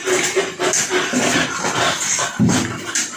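Grated vegan cheese being slid from a plate into a frying pan: soft rustling with faint short tones in the first half and a dull thump about two and a half seconds in.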